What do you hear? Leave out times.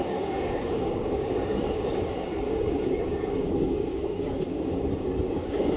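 ICF passenger coach running along the track, heard on board: a steady rumble with wheels clattering over the rail joints.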